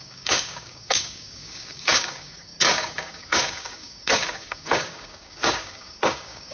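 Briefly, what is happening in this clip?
Chopping into wood with a blade.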